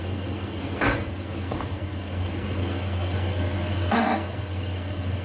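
Kitchenware knocking against a nonstick pot twice, about a second in and again about four seconds in, as boiled spaghetti is tipped in from a glass bowl; the second knock rings briefly. A steady low hum runs underneath.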